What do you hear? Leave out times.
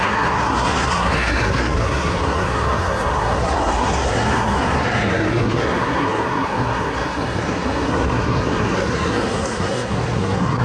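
Road traffic passing on a seafront road.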